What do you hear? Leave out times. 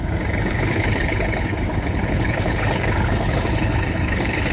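Class 37 diesel-electric locomotive's English Electric engine working hard as it hauls its train, growing louder through the clip, with its turbocharger whistle rising in pitch.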